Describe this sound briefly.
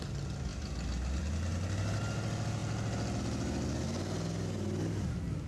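Classic cars and hot rods driving past one after another, their engines rumbling, with a couple of rising revs as cars pull away.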